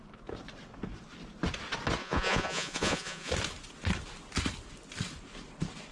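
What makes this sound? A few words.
footsteps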